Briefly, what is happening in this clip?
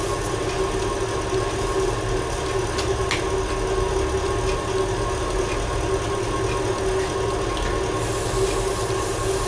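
Thin padauk veneer rubbing against a hot bending iron as it is pressed and worked by hand, over a steady hum and hiss.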